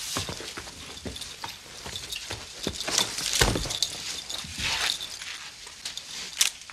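Irregular knocks of boot footsteps and furniture on a floor, with a heavier thump about three seconds in and sharp clicks near the end.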